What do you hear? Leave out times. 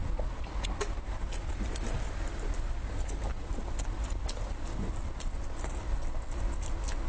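Close-miked chewing and wet mouth clicks from eating soft steamed buns, with many short sharp clicks throughout over a steady low rumble.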